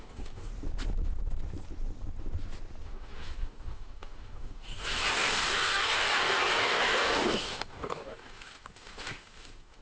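Wind rumbling on the microphone, then about two and a half seconds in from the middle a cordless drill driving an ice auger bores steadily through lake ice about three inches thick, cutting off shortly before the end.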